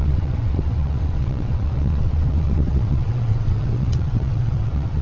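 A 1979 pickup truck's engine and road noise heard from inside the cab while cruising, a steady low drone. There is a single faint tick about three and a half seconds in.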